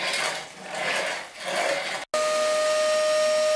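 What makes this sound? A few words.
vacuum cleaner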